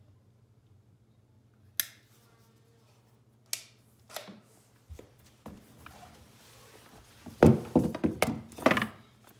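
Sharp single clicks and knocks as a caulking gun is handled, several seconds apart, then a louder close cluster of knocks and rustling about seven and a half seconds in.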